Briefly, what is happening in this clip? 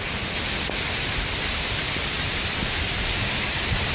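Heavy rain falling on a lake's surface: an even hiss.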